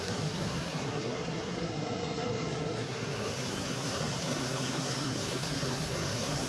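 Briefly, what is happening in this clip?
Orion 3G transit bus engine running very loud and struggling while the bus drives, heard from inside the passenger cabin as a steady low hum with a strong hiss over it. The uploader suspects a turbo problem.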